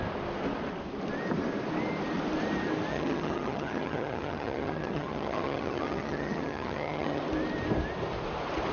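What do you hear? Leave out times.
Shallow whitewater rapids rushing and splashing around a kayak's bow, heard close from the boat, with splashes from the paddle strokes. Steady, loud water noise with no pauses.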